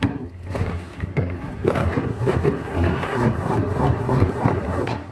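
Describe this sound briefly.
Plastic kitchen containers, a salad spinner and a clear herb-keeper box with a perforated insert, handled with rubber gloves: continual clattering, knocking and rubbing of plastic, with a few brief pauses.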